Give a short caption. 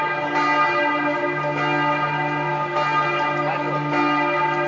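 A single tower bell swinging full-circle in its belfry, its clapper striking at a steady, even pace so that the ringing never dies away between strokes.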